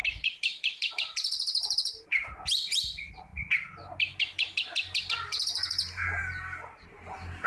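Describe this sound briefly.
Long-tailed shrike (cendet) singing: fast runs of short, scratchy repeated notes broken by varied sweeping phrases, with brief pauses between bouts.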